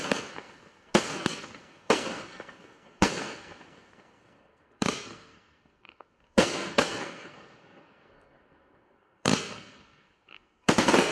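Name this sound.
firework cake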